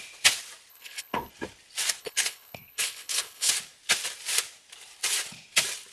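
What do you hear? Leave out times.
A knife chopping leafy greens on a wooden surface.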